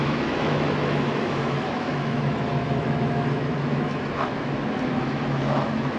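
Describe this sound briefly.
Steady city-street traffic noise mixed with a low machine hum over an open construction excavation.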